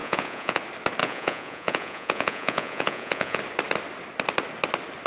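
Fireworks display: glittering star shells bursting overhead, giving many sharp pops and crackles in quick, irregular succession.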